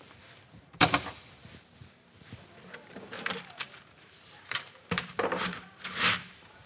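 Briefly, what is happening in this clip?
Handling noise at a workbench as tools are set down and a coiled conduit snake is gathered up: scattered knocks, clatters and rustles.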